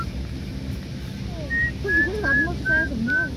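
A bird calling a short whistled note over and over, about two or three notes a second, each run drifting slightly down in pitch. One note comes right at the start and a second run begins about one and a half seconds in. A low murmur runs under the second run, over a steady low rumble.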